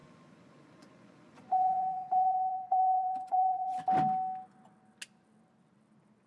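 Chevrolet Aveo's cabin warning chime sounding five times, evenly spaced about half a second apart, with the engine switched off. A few sharp clicks come around it, one a little after the chime stops.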